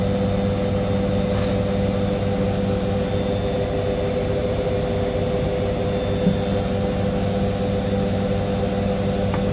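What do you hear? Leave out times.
Hoover Dynamic Next front-loading washing machine in its final spin, the drum turning at a steady speed with a constant motor whine and hum.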